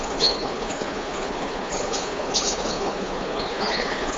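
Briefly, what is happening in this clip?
Birds chirping: many short, high calls scattered throughout, some in quick clusters, over a steady background hiss with a faint low hum.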